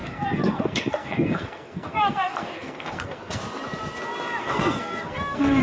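Voices of spectators and players at a youth football game: overlapping talk and high-pitched calls, none of it close enough to make out, with a few sharp clicks.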